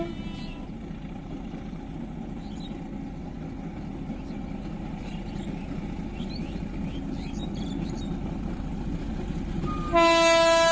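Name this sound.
train horn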